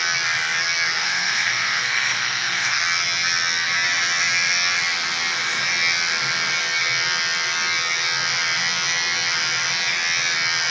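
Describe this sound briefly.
Electric hair trimmer running steadily as it clips hair on the back and sides of a head.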